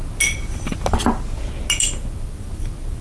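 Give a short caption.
Stick of chalk rubbed across a small chalkboard in repeated even strokes.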